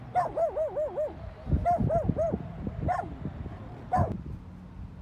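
A small dog barking in short, high yaps: one at the start, a quick run of about five about half a second in, four more a second later, then two single barks.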